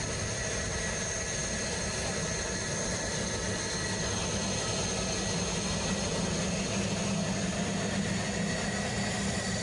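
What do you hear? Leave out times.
Jet airliner engine noise: a steady, unbroken drone with a low hum and a thin high whine.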